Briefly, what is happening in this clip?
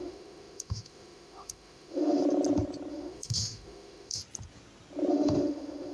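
Telephone call ringing tone.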